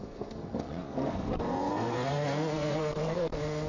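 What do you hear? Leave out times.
Two-stroke motocross bike engine revving hard under acceleration, its pitch climbing in four or five long surges and dropping back between them as the rider shifts and rolls off.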